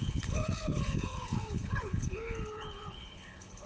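A dog's paws running fast on a concrete driveway, a quick run of soft footfalls that stops about two and a half seconds in as she reaches her handler. Over it comes a woman's high, drawn-out praising voice.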